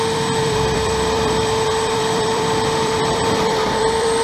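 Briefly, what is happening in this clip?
Electric power tool cutting a sheet-metal siding panel.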